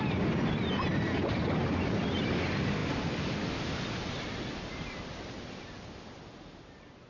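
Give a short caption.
Ocean surf: a steady wash of breaking waves.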